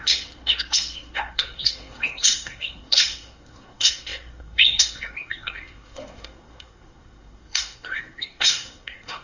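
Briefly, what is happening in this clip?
Pet budgerigars chattering.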